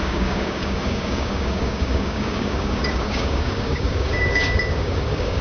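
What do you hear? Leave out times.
Steady rush of a mountain stream.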